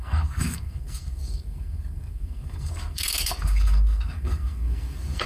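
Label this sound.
socket ratchet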